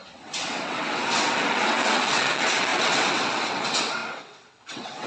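Teak wood sliding garage door, its folding panels rolling along an overhead steel track as it is pushed open: a continuous rolling rumble that builds, fades and stops about four and a half seconds in, then starts again near the end.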